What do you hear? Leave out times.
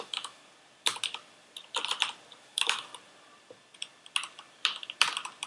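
Typing on a computer keyboard, in short irregular runs of keystrokes with pauses between them.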